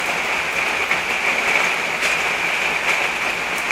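Steady rain falling, an even patter with a few sharper single drops standing out.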